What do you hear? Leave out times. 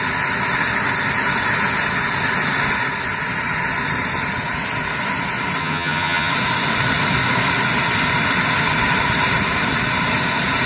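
ATJ 120 model jet turbine in a CARF Eurosport starting up and spooling to idle: a whine rising in pitch.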